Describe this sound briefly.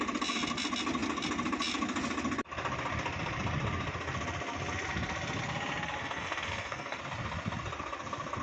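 Swaraj tractor's diesel engine idling steadily.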